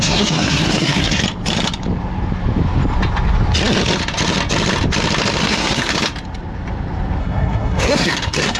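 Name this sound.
impact wrench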